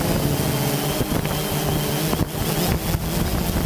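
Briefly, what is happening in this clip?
Quadcopter drone's electric motors and propellers whining steadily as it flies, with several tones that shift in pitch as it manoeuvres.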